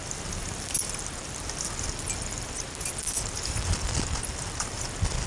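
Metal sluice box parts, the expanded-metal riffle tray and riffle bars, clinking and knocking as they are lifted out and handled. Scattered single clinks, the loudest about three and three and a half seconds in.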